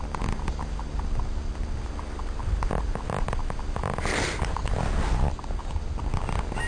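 A horse's hoofbeats, muffled by snow, as it trots past, heard as scattered dull strikes over a steady low rumble.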